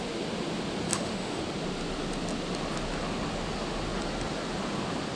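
Steady rush of flowing stream water, with a single sharp click about half a second in and a few faint ticks later.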